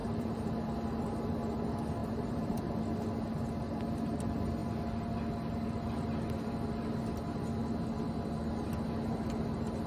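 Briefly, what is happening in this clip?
ALDOOSANLE CNC lathe running steadily: a continuous machine hum from the spindle and drives as the turret tooling works the spinning workpiece.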